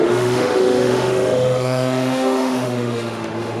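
A truck's engine running as it passes on the street: a steady drone whose pitch shifts a little about halfway through.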